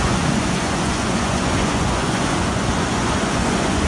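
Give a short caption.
Sea surf washing in over rocky reef, a steady rush of breaking waves and foaming water.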